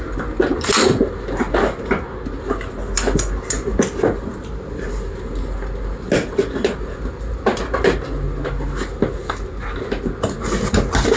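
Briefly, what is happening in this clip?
Unpacking noises from a cardboard box and its packaging.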